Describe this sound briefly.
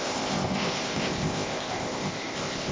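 Narrow-gauge Puffing Billy locomotives.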